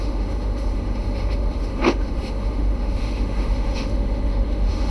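Soft rustling of a pure viscose georgette saree being unfolded and spread out by hand on a cloth sheet, with one sharp tap about two seconds in, over a low steady hum.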